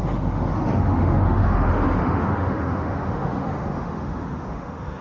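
A car passing by: its tyre and engine noise swells, is loudest about two seconds in, then fades away.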